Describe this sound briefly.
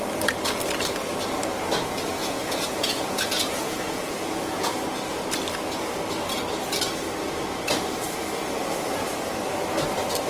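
Dishes and utensils clattering and clinking in quick, scattered knocks over a steady background din.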